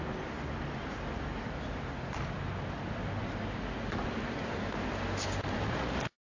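Street ambience with a steady low traffic rumble and a few sharp knocks, the loudest about three and a half seconds in, as a parkour runner's hands and feet strike a brick wall while climbing over it. The sound cuts out abruptly about five and a half seconds in, then returns briefly.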